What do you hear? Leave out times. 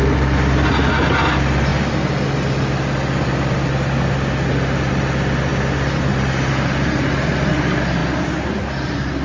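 Takeuchi TB285 rubber-tracked excavator at work: its diesel engine runs steadily under hydraulic load as the machine swings and travels.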